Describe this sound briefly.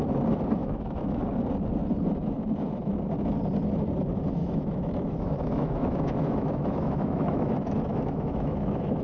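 Wheels of a gravity-powered downhill kart rolling on a concrete track, a loud, steady rolling noise.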